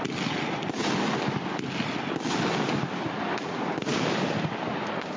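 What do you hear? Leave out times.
A Piromax PXB3712 'Skull' 20-shot, 50 mm firework cake firing.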